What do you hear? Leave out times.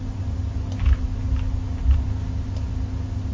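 Irregular keystrokes and clicks on a computer keyboard and mouse, coming in small clusters, over a steady low hum.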